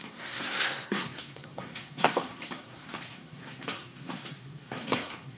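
Rustling and knocking of a handheld phone being moved and rubbed against clothing, with a louder rustle about half a second in and sharp knocks near two and four and a half seconds in.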